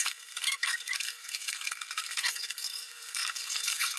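Cardboard and plastic packaging being handled: a rapid, irregular crackle of small crinkles and clicks over a faint steady hum.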